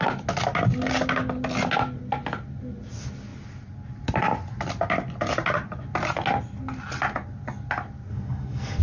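Cardboard rolling-domino pieces tumbling over one another along a hard tile floor, a quick run of light clicks and taps. There are two such runs, the second starting a little before the halfway point.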